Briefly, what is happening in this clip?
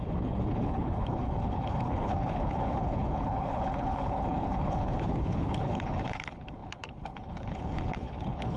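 Wind rushing over the microphone of a camera riding on a moving bicycle, mixed with a steady rumble and many small rattling clicks from the ride.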